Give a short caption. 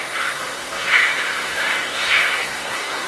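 Several birds calling over one another.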